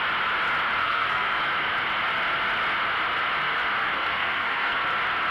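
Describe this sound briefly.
Toyota GT86 driving at speed, heard through a camera mounted low on the car: a loud, steady rush of wind and tyre noise, with a faint note that rises and falls gently.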